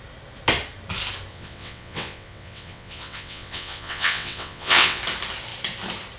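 Wrapper of a hockey card pack crinkling and tearing as it is ripped open by hand, a run of uneven rustles and crackles loudest about four and a half seconds in, after a sharp tap near the start.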